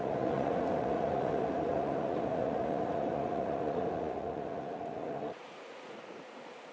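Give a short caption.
Street traffic heard from the top deck of a tour bus.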